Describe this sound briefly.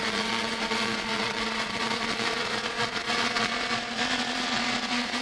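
Renault Clio RS N3 rally car's four-cylinder engine at high revs, heard from inside the cabin.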